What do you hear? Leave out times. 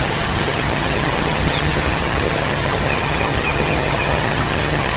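Steady outdoor noise of wind buffeting the microphone, with a faint murmur of a crowd underneath.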